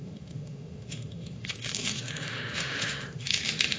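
Plastic shrink-wrap crinkling and tearing as it is pulled off a deck of game cards, faint at first and getting louder from about two seconds in.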